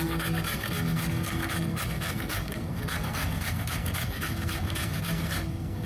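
A carrot being grated on a flat stainless-steel grater: quick rasping strokes, about four a second, with two short pauses, one about halfway through and one near the end.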